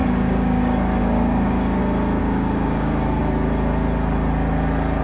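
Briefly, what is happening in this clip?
John Deere 170 riding lawn tractor's engine running steadily as the tractor is driven.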